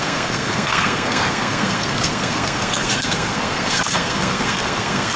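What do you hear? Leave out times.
Scattered light metallic clinks and clicks from a folding remote-canister camp stove as its metal legs and pot supports are handled and unfolded.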